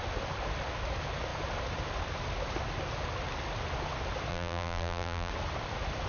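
Steady, even rushing noise with no separate events standing out.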